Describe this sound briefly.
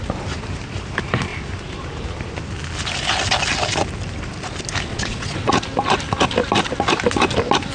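Wooden pestle pounding and grinding chili, herbs and salt for a chili sauce in a wooden mortar.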